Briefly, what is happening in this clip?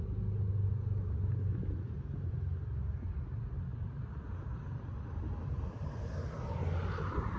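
Motor vehicle engine idling with a low, steady rumble.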